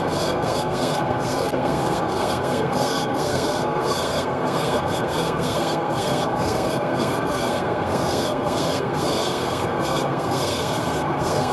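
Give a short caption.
Wood lathe running with a steady hum while a hand-held turning tool scrapes and cuts a spinning wooden blank, with irregular crackling as the cut bites.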